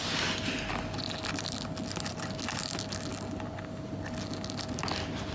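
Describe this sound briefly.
Small metal charms and jump rings on a junk journal's ribbon dangle jingling and clinking as the dangle is handled, in two clusters of quick, bright clicks.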